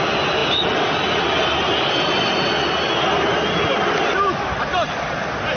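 Steady stadium crowd noise from a football broadcast, artificial crowd sound laid over a match played before empty stands, with a few faint shouts from the pitch.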